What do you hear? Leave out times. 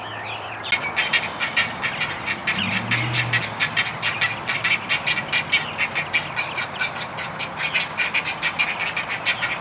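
Birds in a great egret nesting colony: scattered short chirps over a steady background.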